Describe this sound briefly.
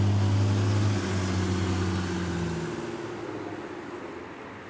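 Road traffic.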